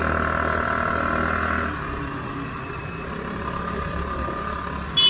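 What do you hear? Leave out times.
Motor scooter running along a wet road, with engine hum and wind and road noise.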